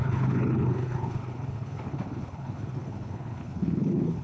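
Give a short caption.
Busy city street traffic.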